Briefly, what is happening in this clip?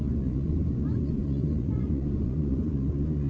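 Boeing 737-700 cabin noise heard from a window seat during the climb after takeoff: a steady, loud low rumble of the CFM56-7B engines at climb thrust and the airflow over the fuselage.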